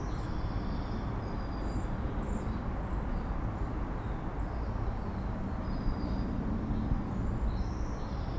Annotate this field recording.
end of washing machine cicle - as a part of most annoying sounds - part 1.